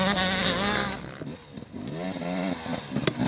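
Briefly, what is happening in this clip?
Off-road dirt-bike engines revving hard as riders pass one after another on a dirt course. The pitch climbs and falls again and again as the throttle opens and closes.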